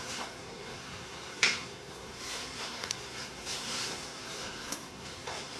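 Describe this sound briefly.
Steel surgical instruments (forceps, scissors, hemostats) clinking and clicking now and then.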